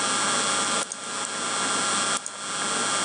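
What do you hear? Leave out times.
Loud, steady hiss with a hum from a poor-quality microphone recording.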